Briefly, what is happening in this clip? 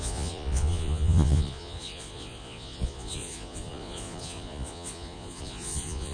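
Outdoor garden ambience: faint birds chirping now and then, with low rumbles on the microphone.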